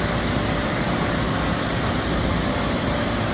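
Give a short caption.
Automatic car wash tunnel equipment running.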